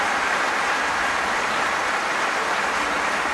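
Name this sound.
audience applause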